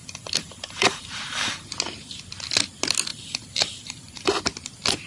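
Rubber loom bands being pulled off the clear plastic pegs of a Rainbow Loom: scattered sharp clicks and snaps, the loudest about half a second in, with soft rustling between.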